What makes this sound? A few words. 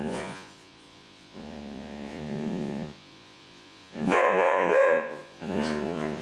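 dog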